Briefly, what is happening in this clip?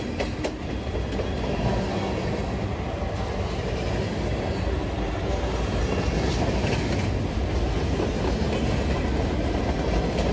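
Freight cars of a long Canadian Pacific freight train rolling past at speed: a steady low rumble, with wheels clicking over the rail joints.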